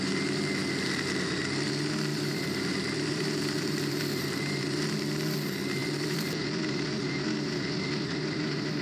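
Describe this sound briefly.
Stihl FS90R 4-MIX string trimmer engine running under load as the line head cuts grass.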